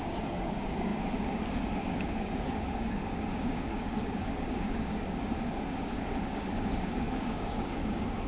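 Steady low background rumble with a few faint, short, high falling chirps of small birds scattered through it.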